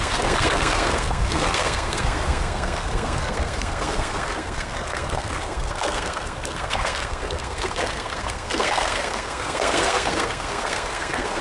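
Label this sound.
water waves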